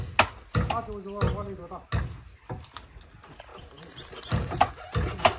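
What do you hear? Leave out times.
Irregular sharp wooden knocks as crossbeams are fitted into the posts of a traditional timber house frame, mixed with workers' voices calling to one another.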